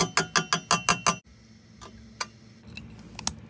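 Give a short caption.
Workshop handling noise of tools and parts during motorcycle dyno prep.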